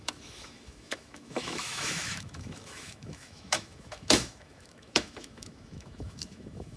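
A sailboat's sliding acrylic companionway hatch being pushed open along its track: a scraping slide with several clicks and knocks, the loudest knock about four seconds in.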